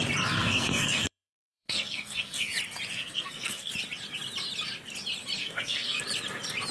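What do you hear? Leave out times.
A flock of chicks peeping continuously as they peck at food, many short high chirps overlapping.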